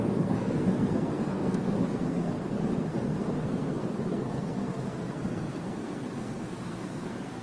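Boat motor running steadily as the aluminium boat travels across the water, with wind on the microphone; the sound gradually gets quieter over the second half.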